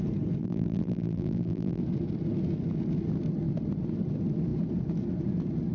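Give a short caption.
Cabin noise of a Boeing 737-900ER's CFM56-7B turbofan engines at takeoff thrust, heard from a window seat over the wing: a loud, steady, deep rumble that holds unchanged through the takeoff roll, liftoff and initial climb.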